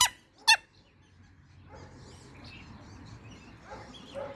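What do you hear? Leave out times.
Waterfowl and other farm birds calling in a scattered chorus.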